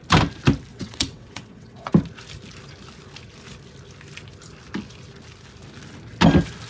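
Wet, sticky smacks and squelches of a marinated beef rib slab being rubbed and handled by plastic-gloved hands on a metal tray, with a louder smack near the end as the slab is lifted and turned over.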